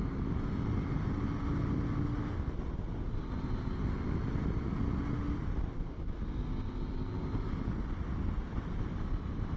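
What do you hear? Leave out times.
KTM 890 Duke R's parallel-twin engine running steadily in sixth gear at motorway speed, heard under heavy wind rush on the microphone.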